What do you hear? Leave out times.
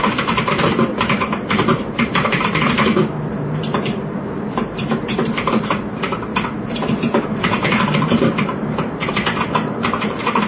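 Steady typing on a mechanical keyboard: a fast run of key clicks.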